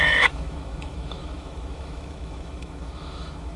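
A railroad scanner radio's loud, shrill tone cuts off sharply about half a second in. It is followed by a low steady rumble from the CSX locomotive creeping slowly toward the crossing.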